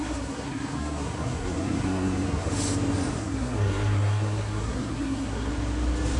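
Steady low rumble of room noise with a faint hum running through it, and a couple of faint brief rustles.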